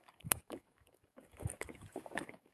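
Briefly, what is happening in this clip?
Water sloshing and splashing around a small float boat, in short irregular splashes.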